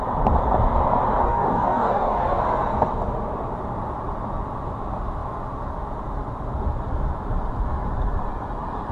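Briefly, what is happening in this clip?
Steady road and tyre noise of a car driving.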